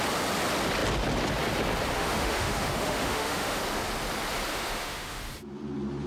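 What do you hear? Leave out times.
A loud, steady rushing noise with no clear pitch.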